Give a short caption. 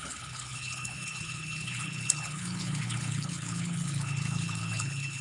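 Tap water running from a pipe into a large plastic tub, splashing steadily into the water already in it, swelling and easing in loudness.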